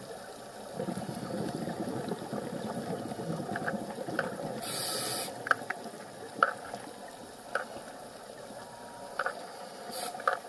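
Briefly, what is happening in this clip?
Scuba diver breathing through a regulator, heard underwater.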